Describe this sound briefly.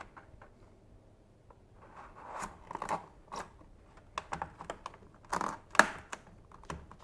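Hands fitting a carbon fibre cover onto a car's front grille: faint, scattered sharp clicks and taps as the piece knocks and presses against the grille, with brief scratchy rustling in between.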